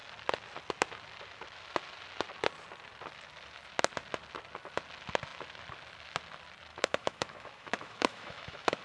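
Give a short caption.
Fireworks display.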